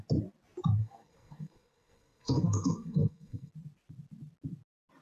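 Typing on a computer keyboard: a quick run of keystroke clicks at the start, another run about two seconds in, then scattered fainter taps.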